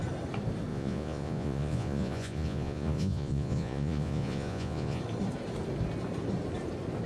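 Strong storm wind buffeting the microphone as a loud, gusting low rumble, with waves slapping and splashing against a floating dock.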